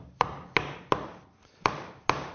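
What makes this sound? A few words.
hammer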